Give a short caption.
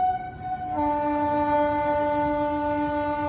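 Train horn sounding two long, steady blasts.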